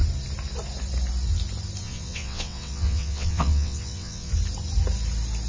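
Cats eating from a plastic plate: irregular small clicks and smacks of chewing and of teeth and noses against the plate, with a short squeak a little past the middle.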